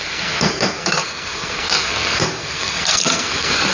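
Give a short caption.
Shredded vegetables sizzling in a stainless steel pan as a metal spoon stirs them.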